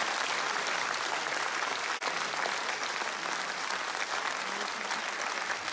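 Audience applauding steadily in a theatre, with a brief dropout a little over one and a half seconds in.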